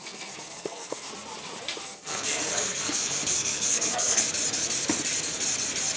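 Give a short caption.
Hand scrubbing and rubbing on the plastic lens of a fogged car headlight.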